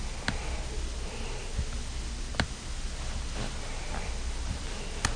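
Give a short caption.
Sharp computer clicks over a steady hiss.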